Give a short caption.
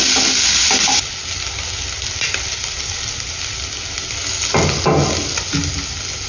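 Sausage slices frying in hot oil in a non-stick wok.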